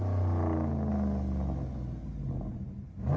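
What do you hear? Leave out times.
2011 Dodge Ram 1500's 5.7 L Hemi V8 with the mufflers deleted, revved in about five quick throttle blips while parked, each rising sharply and falling back to a loud idle. The rear resonators are still on.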